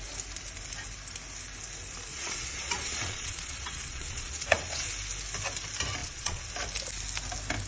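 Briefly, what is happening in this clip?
Beaten egg and bread slices sizzling in hot oil in a frying pan, a steady hiss, while a fork scrapes and taps against the pan now and then.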